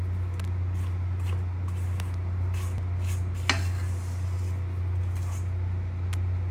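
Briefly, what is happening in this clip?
Electric stand mixer running steadily, its motor humming as the flat paddle beats cookie dough in a stainless steel bowl.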